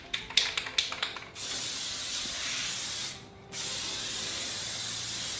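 A few sharp clicks, then two long bursts of aerosol spray hissing from a 2K clear coat spray can, with a short pause between them.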